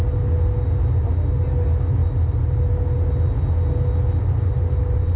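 Steady cabin noise inside an Airbus A321neo airliner in flight: a loud, even low rumble of engines and airflow, with a faint whine held on one pitch.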